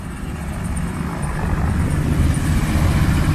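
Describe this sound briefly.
Two police touring motorcycles running at low speed, their engine sound rising and falling as the bikes maneuver.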